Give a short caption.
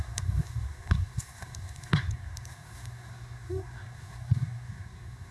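A foot kicking a soccer ball.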